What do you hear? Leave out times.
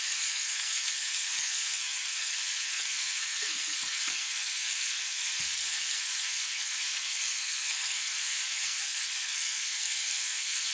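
Chicken and potato pieces sizzling in hot oil in an iron kadai, a steady frying hiss.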